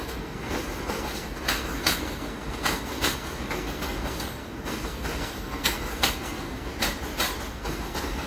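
R46 subway train running past the station without stopping, its wheels clacking unevenly over the rail joints above a steady low rumble.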